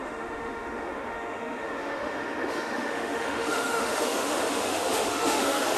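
São Paulo Metro train running past on the rails, its noise slowly growing louder, with an electric motor whine rising in pitch from about three and a half seconds in as the train picks up speed.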